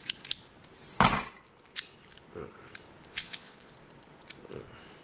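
Knipex pliers wrench and Cobra pliers handled and worked in the hands: scattered sharp metallic clicks of the jaws and adjustment, with one louder knock about a second in.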